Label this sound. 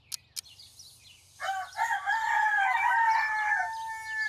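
rooster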